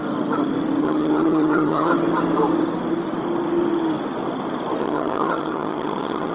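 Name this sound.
goose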